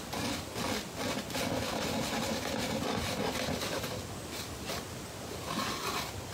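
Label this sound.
palette knife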